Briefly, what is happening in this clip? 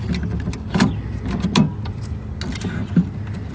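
Irregular clicks and knocks of plastic parts as a headlight bulb and its igniter unit are handled and fitted back into a car's headlight housing, over a steady low hum.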